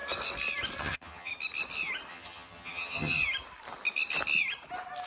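An animal's short, high-pitched squeaky calls, repeating a little over a second apart, each dropping in pitch at its end.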